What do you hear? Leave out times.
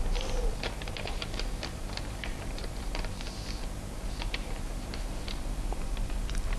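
Sheets of paper being handled and leafed through.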